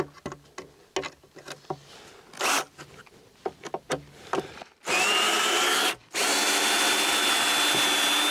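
Power drill backing screws out of a wooden brace on a fence post. It runs twice, for about one and two seconds, with a whine that rises as it spins up in the first run, after a few light knocks and clicks of handling.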